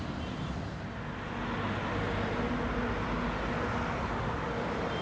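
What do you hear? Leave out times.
Steady road traffic on a busy multi-lane highway.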